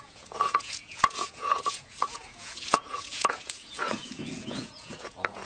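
A hand-held grinding stone knocking and scraping over garlic cloves on a flat grinding slab, crushing them toward paste. It makes a fast, irregular run of sharp knocks.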